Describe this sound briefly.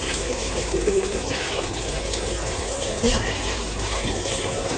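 Bathroom tap running into a sink, a steady rush of water over a low steady hum.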